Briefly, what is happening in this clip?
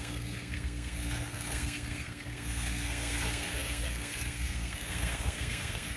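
Wind buffeting the microphone over the steady hiss and wash of water streaming past a sailing trimaran's bow and hull.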